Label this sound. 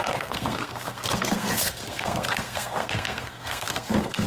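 plastic wrapping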